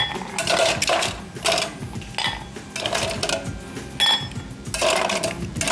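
Ice cubes dropped one at a time into a large balloon glass, about a dozen sharp clinks at irregular intervals.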